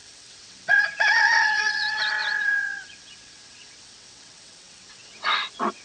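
A rooster crowing once: a single long call of about two seconds, starting about a second in. Near the end come a few short, breathy bursts.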